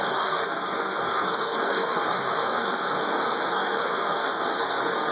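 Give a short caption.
A steady, even hiss with no distinct knocks, clicks or voices in it.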